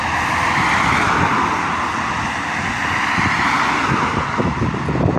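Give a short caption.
Fire brigade officer's car pulling out of the station and driving away: a steady vehicle and traffic noise.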